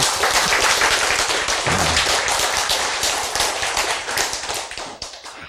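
Audience applauding, a dense spread of many claps that dies away near the end.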